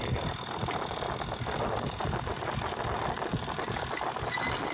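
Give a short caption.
Air-conditioner compressor running while it sucks compressor oil from a bottle through a charging hose, with small clicks and rubbing from the hose and bottle being handled.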